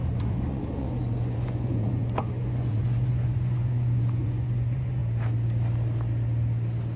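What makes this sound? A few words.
engine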